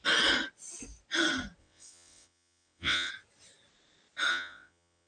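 A boy's short breathy sighs and gasps, about five of them spaced a second or so apart, with dead silence between them.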